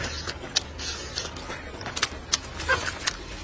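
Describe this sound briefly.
Close-up eating: chewing, with many sharp clicks and taps of wooden chopsticks against a ceramic bowl.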